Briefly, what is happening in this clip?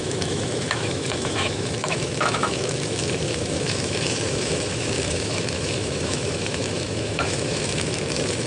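Food sizzling and frying in a hot pan, a steady hiss with scattered sharp pops and spatters.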